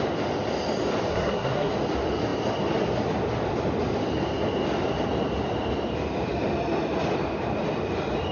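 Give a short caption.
An R160 subway train entering an underground station.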